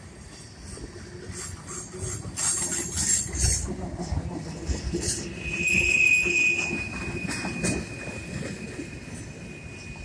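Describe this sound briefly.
Freight cars of a long manifest train rolling past on a curve: a steady rumble of steel wheels on rail.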